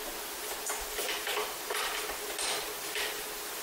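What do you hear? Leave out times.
Wood fire crackling inside a closed wood stove: irregular sharp snaps and pops, some in quick clusters, over a faint steady hum.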